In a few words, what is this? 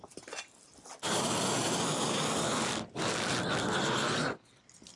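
propane torch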